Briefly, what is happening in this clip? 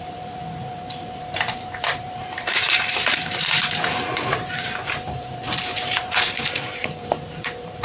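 Plastic sachet of sugar sprinkles crinkling and rustling in four short bursts, with a few sharp clicks, as sprinkles are taken out and scattered over iced Easter cakes.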